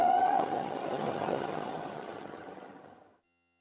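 A man's long held 'woo!' shout ends about half a second in. A rush of water and wind noise follows and fades out over about three seconds into silence.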